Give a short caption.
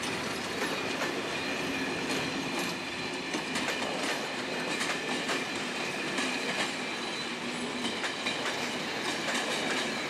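Skoda-built BDZ class 45 electric locomotive and its passenger coaches rolling past close by, wheels clicking over the rail joints.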